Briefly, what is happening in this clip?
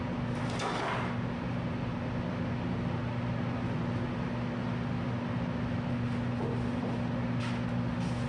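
Steady electric hum of workshop machinery with two steady low tones.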